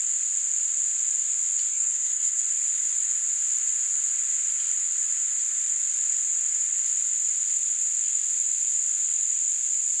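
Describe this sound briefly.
A summer forest insect chorus: a steady high-pitched chirring that never lets up.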